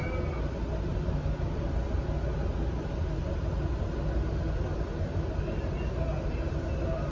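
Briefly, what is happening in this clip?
Metrorail train running along elevated track, heard from inside the front cab as a steady low rumble.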